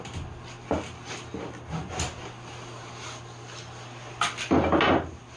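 Steel nail-puller pliers and a wooden pallet board being handled on a workbench: a few light knocks, then a couple of sharp clicks and a louder scrape about five seconds in.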